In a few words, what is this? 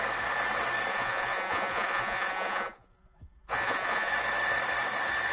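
coffee grinder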